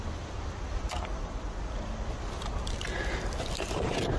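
Handling noise: a single sharp click about a second in, then a cluster of knocks and rustling as a hand grips a cardboard target board near the end, over a steady low rumble.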